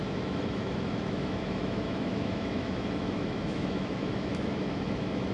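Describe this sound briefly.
Steady rumble with a constant low hum and hiss from a departing electric train: a BB 27300 locomotive and its VB2N double-deck coaches pulling out along the station tracks.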